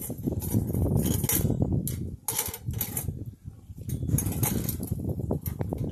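Wind and the fire of a small stainless-steel wood-gas stove making a gusting low rumble. A few sharp metal clinks come from pliers knocking against the stove's rim.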